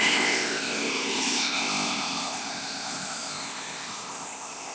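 Aerosol can of Dynax S-50 cavity wax spraying through a long thin extension tube: a continuous hiss that starts abruptly and holds steady, easing slightly after a couple of seconds.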